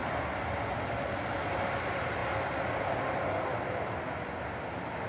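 Jet engines of a landing Boeing 787-8 Dreamliner running loud and steady under reverse thrust as it slows on the runway.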